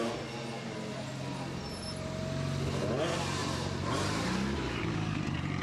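Historic Mitsubishi rally car's engine idling steadily and revved twice, once at the start and again about two and a half seconds in, the pitch rising then falling back each time.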